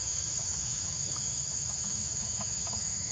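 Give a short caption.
Steady, high-pitched chorus of forest insects, two unbroken tones held throughout, over a low rumble.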